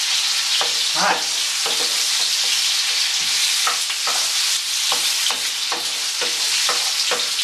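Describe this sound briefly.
Chopped onions hitting hot oil in a round-bottomed metal pot: a loud, steady sizzle that starts suddenly as they go in. Scattered light knocks and scrapes come from a wooden spatula stirring the onions against the pot.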